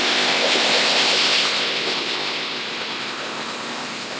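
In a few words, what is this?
waterfall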